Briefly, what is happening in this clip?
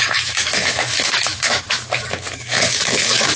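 Packaging crinkling and rustling in irregular spurts as it is handled and opened by hand.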